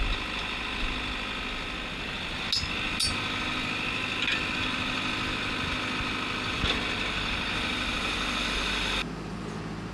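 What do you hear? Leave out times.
Track-mounted drill rig's engine running steadily with a whine over a low hum, punctuated by four sharp clinks.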